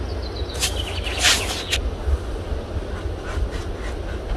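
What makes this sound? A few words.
paintbrush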